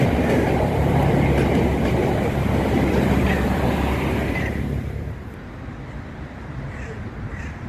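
South Western Railway electric multiple-unit train running along the tracks with a steady rumble and a low hum, fading away about five and a half seconds in. Then a bird calls about five times in quick succession.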